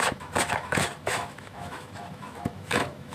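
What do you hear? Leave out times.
Deck of Osho Zen Tarot cards being shuffled by hand: a long run of irregular, sharp card snaps and clicks, coming in clusters.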